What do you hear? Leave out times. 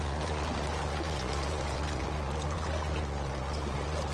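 Low, steady engine drone of passing ships over the rush of water and wind.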